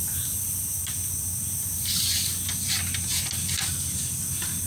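A few light clicks and taps of a ramrod against the barrel of a muzzleloading flintlock rifle as the ball is seated on the powder, the loudest about four seconds in, over a steady chorus of insects.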